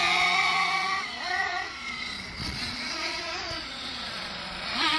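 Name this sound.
RC car engine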